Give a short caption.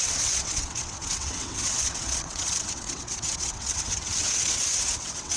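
Rustling and crinkling from movement through dry leaf litter and brush.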